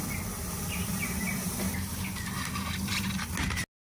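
Outdoor background noise with a steady low rumble and a few faint high chirps, then one sharp click, after which the sound cuts out to dead silence.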